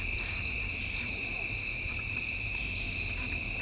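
Steady high-pitched insect chorus: a continuous trilling with no break.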